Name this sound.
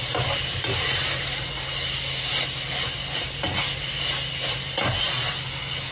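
frying pan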